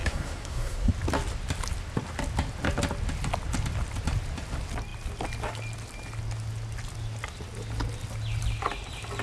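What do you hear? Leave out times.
Raw goat legs being handled and rubbed with turmeric paste by hand: irregular wet slaps and thuds of hands and meat.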